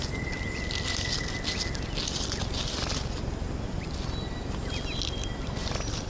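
Forest ambience recorded by a camera trap: a long, steady, high whistle lasting about two seconds at the start, repeated bursts of high hissing, and a few short high whistles around the middle, all over a constant low hiss.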